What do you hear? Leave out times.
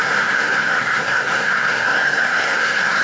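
Model railway goods train running on the layout: a steady whir from the locomotive's electric motor and wheels on the track.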